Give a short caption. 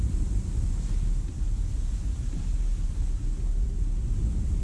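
Strong wind buffeting the camera microphone: a loud, steady low rumble.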